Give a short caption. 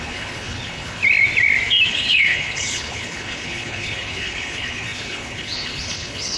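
Small birds chirping: quick, high, repeated chirps in several louder bouts over a faint steady outdoor background.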